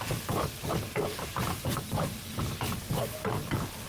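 A wooden spoon and spatula stirring and tossing garlic scapes in a thick red pepper-paste sauce in a nonstick wok: soft scrapes and knocks against the pan, about three a second.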